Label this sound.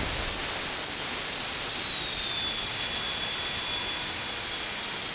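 gas turbine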